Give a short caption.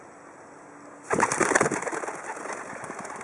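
White dove cooing close to the microphone.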